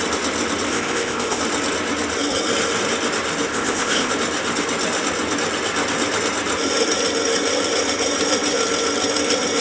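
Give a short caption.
Milling machine spindle running steadily while a piloted counterbore cuts counterbores into steel bolt holes.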